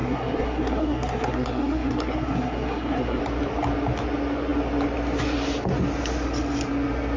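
Scattered light clicks and ticks of small hand tools working on a circuit board during a capacitor rework, with one louder knock about five and a half seconds in, over a steady low hum.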